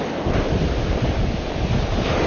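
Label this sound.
ocean waves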